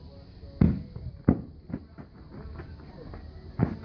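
Inflatable beach ball kicked on a grass lawn: two sharp thumps, the first about a second in and the second half a second later, then another knock near the end.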